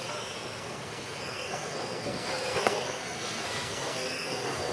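Several electric RC racing cars whining around the track, their motor pitch rising and falling as they accelerate and brake, over a steady hiss of tyres and the hall's echo.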